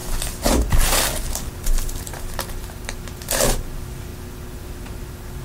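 Hands squeezing and pulling thick fluffy butter slime mixed with clay and shaving cream: a run of short, sticky crackling and tearing squishes. The last comes about three and a half seconds in, as a hand presses into the slime and pulls out.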